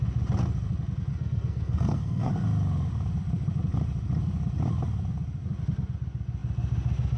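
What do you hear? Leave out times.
The V-twin of a Kawasaki Vulcan 1700 Classic LT idles through aftermarket exhaust pipes.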